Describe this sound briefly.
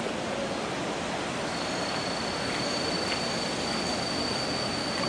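Steady outdoor background hiss in a forest, with no voices.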